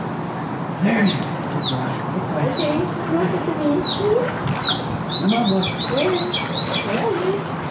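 A small bird peeping: short high chirps that each fall in pitch, a few spaced about a second apart, then a quick run of about five near the end.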